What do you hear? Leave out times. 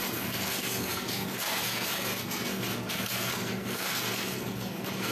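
Water at a rolling boil in an uncovered stainless steel pot, bubbling and crackling steadily over a steady low hum.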